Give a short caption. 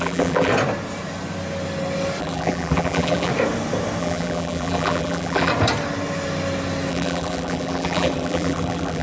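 Excavator running steadily while it levels fill soil.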